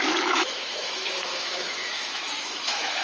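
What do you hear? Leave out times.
Steady trickling of water from a stone garden fountain.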